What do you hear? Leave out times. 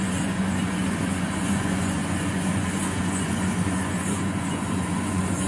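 Kubota DC-105X combine harvester running steadily under load as it cuts lodged rice: an even diesel engine drone with machinery hiss, no change in pitch.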